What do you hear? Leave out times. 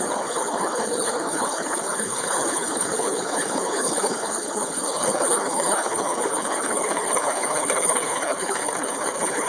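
Cargo helicopter hovering close by with a load on a long line.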